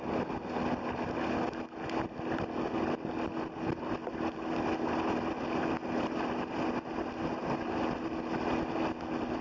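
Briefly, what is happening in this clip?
Water rushing along a kayak hull and wind noise as the kayak is towed at about 20 mph, over the steady drone of the towing Gheenoe's small outboard motor.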